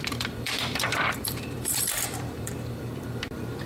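A quick run of small clicks and rattles from handling the black plastic film reel and developing tank, dying away about two seconds in, over a steady low hum.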